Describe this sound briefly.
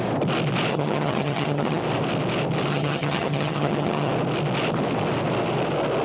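Battle-scene gunfire.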